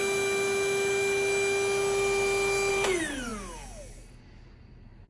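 Electric air pump running with a steady hum while it deflates an inflatable air mattress. It is switched off about two and a half seconds in, and its pitch falls as the motor spins down.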